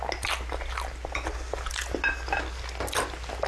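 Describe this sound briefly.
Close-miked eating of spicy instant noodles.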